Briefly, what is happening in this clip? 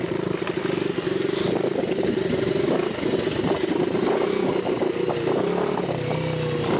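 Yamaha TTR-90 dirt bike's small single-cylinder four-stroke engine running steadily at a fairly constant speed.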